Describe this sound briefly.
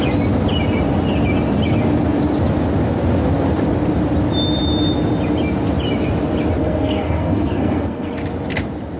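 Outdoor ambience: small birds chirping in short bursts.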